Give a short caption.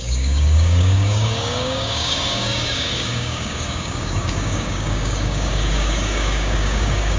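Small Suzuki Wagon R hatchback driving off and accelerating.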